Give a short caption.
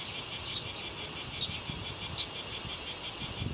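Steady high-pitched chorus of insects shrilling.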